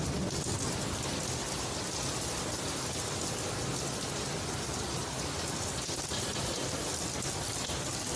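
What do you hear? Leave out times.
Heavy rain pouring onto a flat, wet concrete rooftop, a steady dense hiss.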